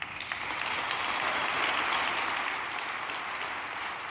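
Audience applauding, swelling to a peak about two seconds in and then tapering off.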